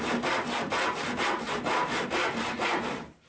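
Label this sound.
handsaw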